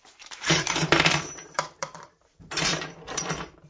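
Steel drill bits tipped out of a plastic cup and clattering onto a tabletop, with a thin metallic ring. There are two spells of rattling, the second starting about two and a half seconds in.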